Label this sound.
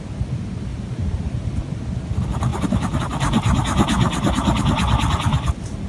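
pencil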